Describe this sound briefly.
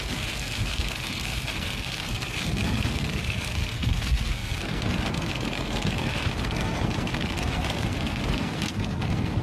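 Rain beating on a car, with tyre noise on a wet, slush-covered road, heard from inside the car. It runs as a steady noise.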